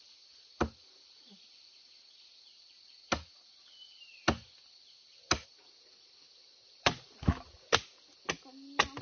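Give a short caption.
Sharp hand-tool strikes.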